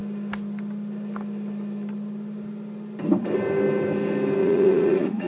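Home-built 3D printer: a steady hum, then about three seconds in its stepper motors start driving the print head, whining in several shifting tones for about two seconds as the first test print begins.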